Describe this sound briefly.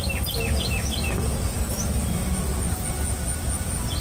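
A bird chirping in a few short runs of quick, falling notes.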